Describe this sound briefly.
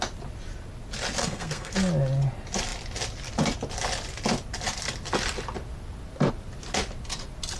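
Rummaging through a toolbox for a roll of black electrical tape: irregular clicks, clatter and rustling as tools and rolls are shifted about.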